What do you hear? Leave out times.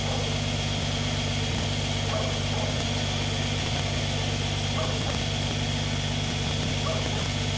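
Engine idling steadily with an even low hum.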